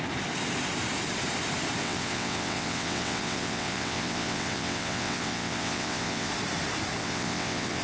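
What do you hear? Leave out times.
Mountain stream rushing steadily, a constant full hiss of fast water.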